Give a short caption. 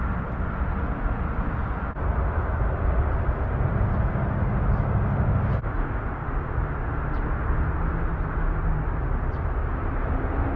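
Steady outdoor background rumble with a low engine hum that comes and goes.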